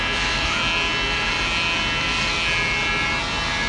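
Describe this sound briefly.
Electric hair clippers running with a steady buzzing whine while cutting short hair.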